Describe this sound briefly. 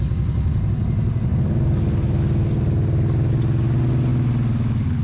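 ATV engine running steadily close to the microphone.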